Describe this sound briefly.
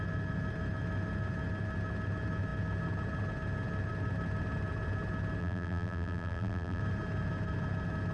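Steady helicopter cabin noise: a constant low rotor rumble with a steady high whine, unchanging throughout, with no voices.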